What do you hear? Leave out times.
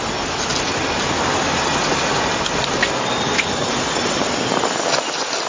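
City street traffic beside a bus: a diesel bus engine's low drone and road noise.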